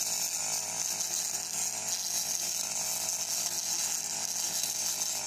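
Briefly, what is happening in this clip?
Backpack petrol brush cutter running at high speed while cutting dry rice stubble.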